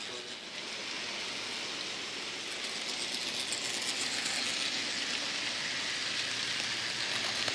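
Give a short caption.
Model train running along the layout, heard from the camera it carries.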